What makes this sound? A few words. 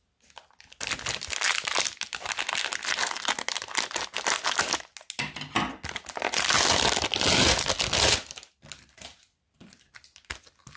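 plastic bag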